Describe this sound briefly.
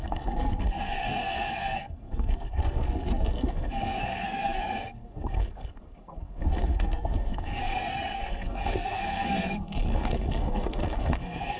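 A scuba diver breathing through the demand regulator of an EXO-26 full-face mask.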